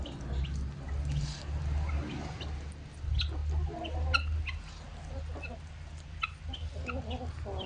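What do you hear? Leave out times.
Domestic chickens clucking with many short calls, among small clicks.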